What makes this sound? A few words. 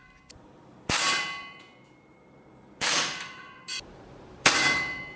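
airsoft pistol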